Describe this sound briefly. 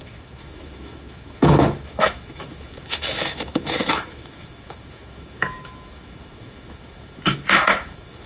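Slime being scooped and squeezed out of plastic jars into a glass bowl: sticky squelching and crackling.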